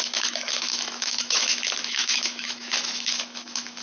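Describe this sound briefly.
Jewelry packaging crinkling and rustling in the hands as a stretchy bracelet is worked back into it.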